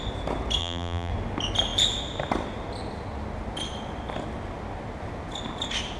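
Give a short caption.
Tennis ball struck by rackets and bouncing on the court during a rally: sharp hits and bounces at uneven intervals, with short high squeaks between them.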